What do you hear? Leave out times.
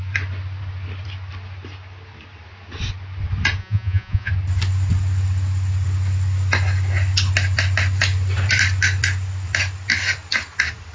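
Eating sounds: plastic chopsticks clicking and scraping against a plate while fried noodles with meat and egg are picked up and chewed, in irregular bunches of sharp clicks over a steady low hum.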